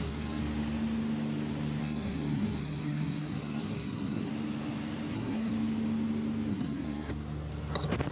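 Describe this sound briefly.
A steady low motor hum with a few clicks.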